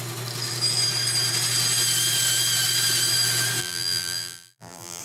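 A machine's electric motor running steadily, a low hum under a high whine, fading in at the start and fading out about four and a half seconds in.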